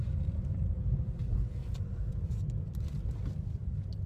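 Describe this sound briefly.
Steady low rumble of a car heard from inside the cabin: road and engine noise while driving.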